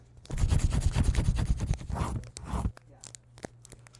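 Paper crumpling and crackling, a dense burst of rapid irregular crackles lasting about two and a half seconds, followed by a few faint scattered ticks near the end.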